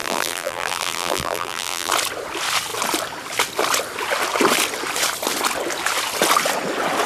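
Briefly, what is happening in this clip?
Wading footsteps through a shallow creek: water splashing and sloshing around the legs with each stride, in an uneven run of splashes.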